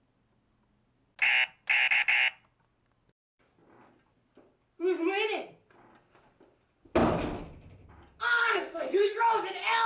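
Operation board game's buzzer going off as the tweezers touch the metal edge of a cavity: a short buzz, then a longer one with brief breaks, about a second in. Later a loud thump, then voices.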